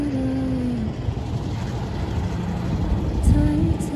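Low city traffic rumble with wind buffeting the microphone, surging in a gust near the end. A short held voice-like tone comes in about a quarter second in and again just before the end.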